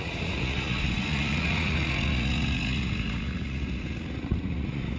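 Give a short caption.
Quad bike (ATV) engine idling.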